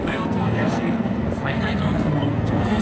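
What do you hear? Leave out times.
Fire department rescue helicopters flying low overhead: steady rotor and turbine engine noise. A large twin-engine Super Puma-type helicopter passes close by.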